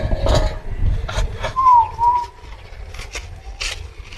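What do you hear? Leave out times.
Kitchen knife chopping green peppers on a wooden cutting board.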